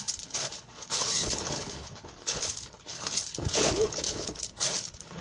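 Footsteps and rustling of a handheld camera as a person walks, in uneven bursts, the loudest about three and a half seconds in.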